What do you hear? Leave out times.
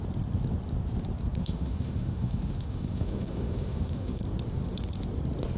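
Wood campfire burning, crackling and popping with frequent sharp snaps over a steady low rush; a handful of louder pops stand out.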